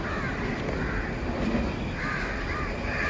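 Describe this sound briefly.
Birds calling over and over, a string of short calls one after another, over a steady background hiss.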